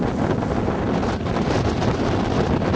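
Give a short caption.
Wind blowing across the microphone on a small open boat at sea: a steady, dense low rush.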